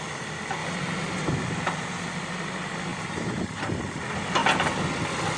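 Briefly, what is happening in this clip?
Escorts Digmax backhoe loader's diesel engine running steadily while the front loader bucket levels soil, its note swelling and easing with the work.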